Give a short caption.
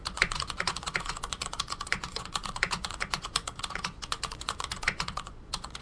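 Continuous typing on a Das Keyboard 4 mechanical keyboard with Cherry MX Brown switches and stock ABS keycaps: a dense stream of keystroke clicks and clacks, broken by a few short pauses.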